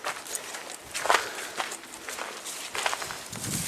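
Footsteps on dry grass and dead leaves: a few uneven steps with rustling between them.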